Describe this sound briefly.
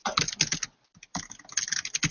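Typing on a computer keyboard: irregular runs of quick key clicks with short gaps between them.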